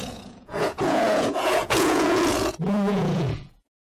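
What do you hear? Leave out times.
Tiger roaring: four loud roars in quick succession, the last one trailing off in a falling tone.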